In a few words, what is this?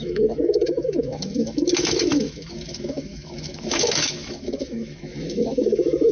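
pigeon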